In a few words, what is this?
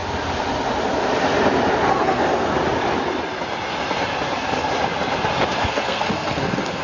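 freight train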